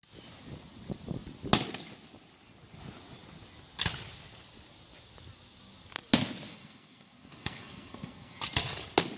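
Fireworks going off: sharp bangs about every two seconds, two in quick succession near the end, with smaller pops and crackle between them.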